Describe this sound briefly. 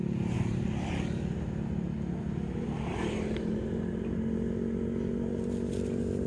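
Roadside traffic: motorbike and car engines going by on the road, their hum swelling and fading as each one passes.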